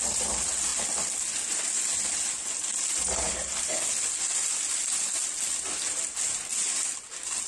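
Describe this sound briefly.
Plastic bag crinkling and rustling as crushed jaggery is shaken out of it into a metal kadhai, with small knocks of the lumps dropping into the pan.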